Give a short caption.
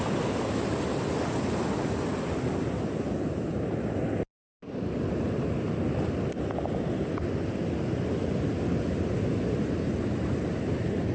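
Steady, loud rushing of ocean surf breaking on the beach, mixed with wind noise on the microphone.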